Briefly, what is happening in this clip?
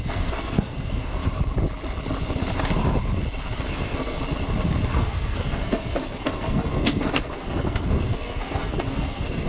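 Mountain bike riding over a rough, leaf-strewn dirt trail: a steady rumble of tyres on the ground, with frequent clicks and rattles from the bike jolting over rocks and roots.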